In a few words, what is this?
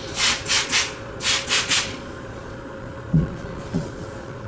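knife sharpening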